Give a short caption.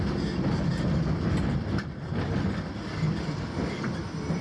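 R42 subway train running on an elevated steel structure.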